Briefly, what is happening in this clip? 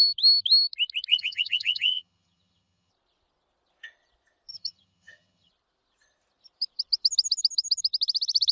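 Domestic canary singing: fast rolling trills of rapidly repeated high notes, with a few lower whistled notes, in separate phrases.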